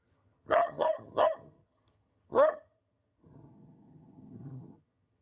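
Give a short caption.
Daito dog barking sharply, about eleven barks that come singly and in quick runs of three.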